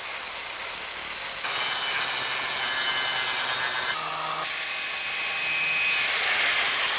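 Milwaukee 12-amp mini angle grinder cutting and grinding metal: a continuous harsh, hissing grind of the disc against the metal. It changes abruptly in tone a few times, about one and four seconds in.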